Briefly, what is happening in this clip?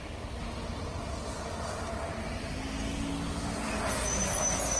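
Street traffic with a heavy vehicle's engine running.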